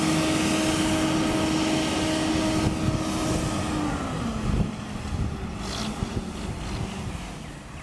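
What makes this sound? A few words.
concrete mixer engine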